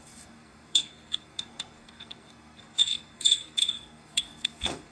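Sharp metallic clicks and clinks, a dozen or more starting about a second in, each with a short high ring, as the chrome-plated first stage of a U.S. Divers Calypso IV scuba regulator and its fittings are handled and knocked together. A duller knock comes near the end.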